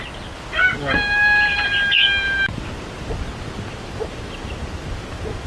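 A rooster crowing once: a short broken opening about half a second in, then a long held note that stops abruptly about a second and a half later.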